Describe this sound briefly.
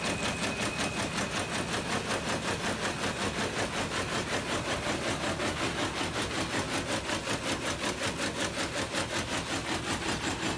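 Sulzer P7300 projectile weaving machine running at speed.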